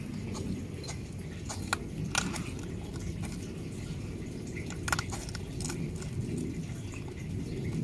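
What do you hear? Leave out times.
Two hedgehogs eating from a small dish close to the microphone: soft crunching and smacking of chewing, with irregular small clicks.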